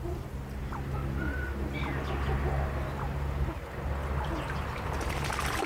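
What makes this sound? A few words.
duck splashing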